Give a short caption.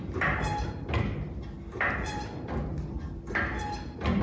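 A 1952 Ford F100's cantilever rear suspension being bounced through its travel.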